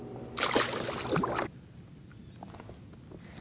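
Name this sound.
fish splash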